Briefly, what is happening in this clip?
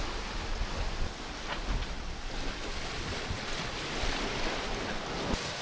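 Waves rushing and splashing along the hull of a Leopard 45 sailing catamaran under way in a choppy sea, with heavy wind noise buffeting the microphone.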